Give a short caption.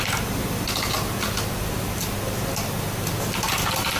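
Typing on a computer keyboard: quick runs of keystrokes with short pauses between them, over a low steady hum.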